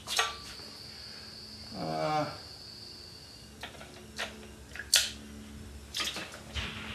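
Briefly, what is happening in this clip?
Scattered knocks, clicks and rustling as a vacuum cleaner and its hose are pulled out from under a table.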